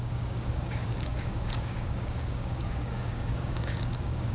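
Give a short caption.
A steady low hum, with faint, scattered small clicks and rustles from fingers handling a phone's circuit board at the power button.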